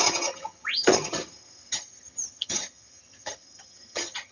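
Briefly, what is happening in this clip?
Scattered clicks, taps and knocks of plastic and metal as a handheld circular saw is handled and opened up by hand to get at its carbon brushes, one of which has burnt out.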